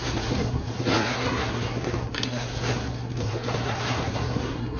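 Irregular rustling and crinkling of bags and candy wrappers being handled as candy is packed into Valentine bags.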